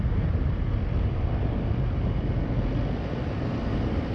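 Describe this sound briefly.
Car driving on a paved road: steady engine and tyre noise, the engine note shifting up and down as the car slows and accelerates through the bends.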